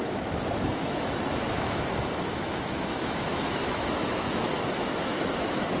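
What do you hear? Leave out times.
Wind rushing over the microphone, mixed with the steady wash of surf breaking on the beach.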